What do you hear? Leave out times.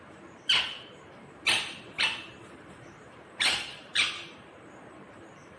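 A rose-ringed parakeet biting into a corn cob: six sharp crunching snaps, each dying away quickly, the last four coming in two close pairs.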